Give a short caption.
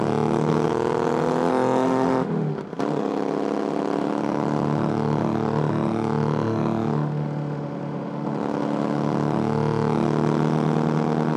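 Triumph Bonneville Scrambler 900's 900cc parallel-twin engine through aftermarket 'VW' pipes.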